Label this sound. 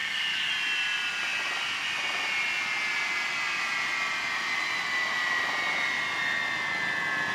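jet engine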